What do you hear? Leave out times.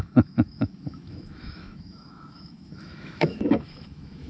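Insects, crickets or cicadas, chirping steadily and high-pitched throughout.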